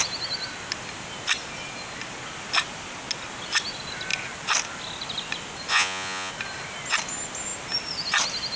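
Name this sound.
ferro rod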